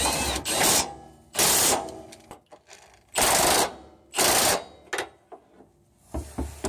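Socket on an extension driving the fuel tank strap bolt on a 2005 Nissan Xterra. It runs for about a second and a half, then comes in three short bursts, with softer clicks near the end.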